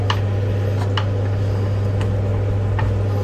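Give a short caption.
Scattered light clicks and taps as plastic and aluminium RC truck chassis parts are handled and a hex driver works at the motor mount screws.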